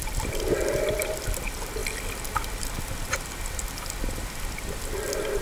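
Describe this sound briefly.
Shallow seawater sloshing and gurgling, heard muffled from just below the surface.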